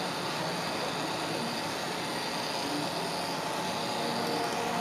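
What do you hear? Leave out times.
Model electric train running along the layout's track, with a steady whir of its motor and wheels on the rails.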